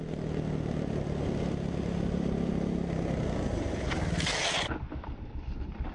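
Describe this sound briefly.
Husqvarna TE610 single-cylinder four-stroke running under heavy wind rush on a helmet camera.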